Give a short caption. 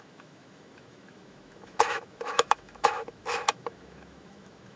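Football Twist Ball puzzle being twisted by hand, its plastic segments clicking into place as each move is completed.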